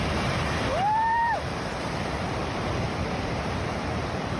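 Ocean surf breaking and washing up a sand beach: a steady rushing wash. About a second in, a short high call rises, holds for about half a second and drops away.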